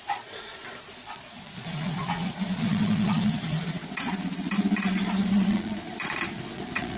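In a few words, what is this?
trolling motor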